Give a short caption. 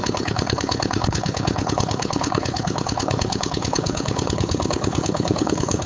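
FARA 25 HP single-cylinder diesel pump engine running steadily under load, driving a belt-driven water pump.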